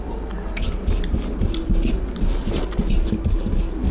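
Close-miked eating: wet smacking, slurping and squelching as soupy boiled rice (fena bhat) is eaten by hand from steel plates, with fingers scraping the rice off the plates in quick, irregular clicks.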